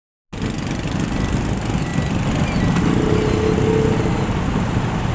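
Motor scooter's small engine running steadily as it rides through a flooded street, with water splashing around the wheels; the sound starts about half a second in.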